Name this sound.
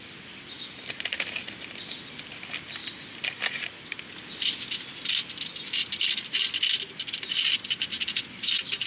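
headlight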